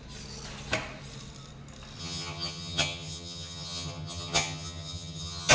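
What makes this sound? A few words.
electric drill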